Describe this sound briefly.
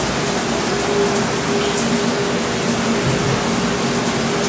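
Water spraying from a handheld shower head.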